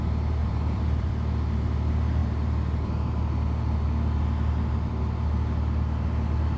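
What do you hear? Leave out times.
Piper Dakota's single six-cylinder Lycoming O-540 piston engine and propeller droning steadily in flight, heard from inside the cabin.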